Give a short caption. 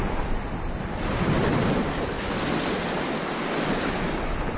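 Waves washing on the beach, with wind buffeting the microphone.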